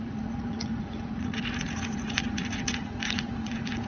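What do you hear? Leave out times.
Small metal carburettor parts, the jet and the float bowl, clinking and rattling against a wire-mesh basket in repeated bursts.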